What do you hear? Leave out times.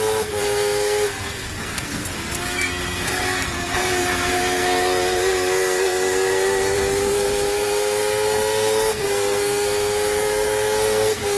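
Honda CBR1000RR inline-four motorcycle engine in a Spire GT3 race car, driven hard on track.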